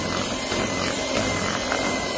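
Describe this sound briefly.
Electric hand mixer running at speed 3, its beaters whipping soft butter in a bowl, with a steady motor whir and irregular clicks and scrapes of the beaters against the bowl.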